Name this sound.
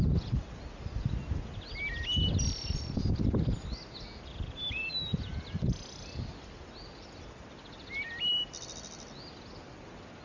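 birds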